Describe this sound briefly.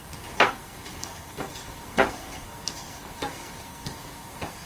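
Metal wire whisk clinking against a glass mixing bowl at an uneven pace while stirring flour into a thick cake batter of eggs, sugar and oil.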